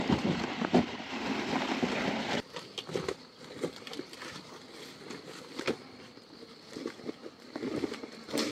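Leaves and undergrowth rustling and crunching close by as a person pushes through brush carrying banana stalks. A little under two and a half seconds in it drops abruptly to faint, scattered footsteps and rustles.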